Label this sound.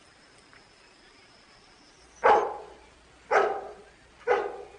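dog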